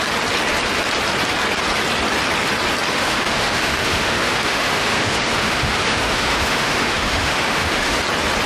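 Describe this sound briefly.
Steady rain falling: an even hiss with a few sharper drop ticks.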